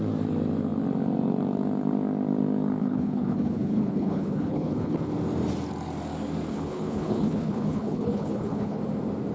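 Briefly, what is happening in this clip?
Road traffic passing: a coach bus, cars and motorcycles, their engines rising and falling in pitch as they go by.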